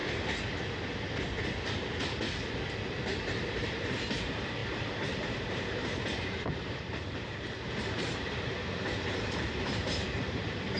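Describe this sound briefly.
Train running at speed, its wheels clattering over the rail joints above a steady rumble.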